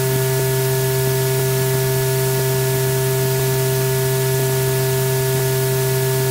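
Steady electrical hum, several fixed tones over a faint even hiss, with nothing else heard: the noise floor of an old film soundtrack.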